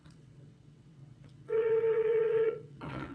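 Phone ringback tone heard over speakerphone: one steady beep of about a second, about halfway through, the sign that the call is ringing at the other end and not yet answered. A short rustle follows just after it.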